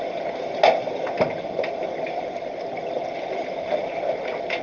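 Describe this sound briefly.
Underwater sound of an underwater hockey game picked up by a submerged camera in a swimming pool: a steady muffled water noise with scattered sharp clicks and knocks.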